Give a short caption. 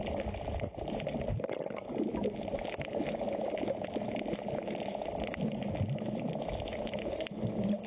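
Water rushing and sloshing around a camera held underwater, muffled, with a steady crackle of bubbles.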